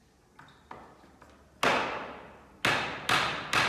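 Hammer striking the top rail of a wooden ladder being assembled: a few light taps, then four hard blows from about two seconds in, coming faster toward the end, each ringing briefly.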